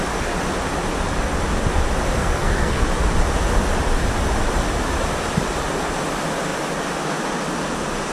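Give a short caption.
Steady rush of running water from water slides, growing gradually louder.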